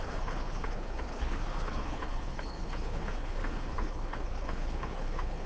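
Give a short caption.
Freightliner Cascadia semi-truck's diesel engine running low and steady, heard from inside the cab as the rig backs slowly into a dock, with a fast, even ticking throughout.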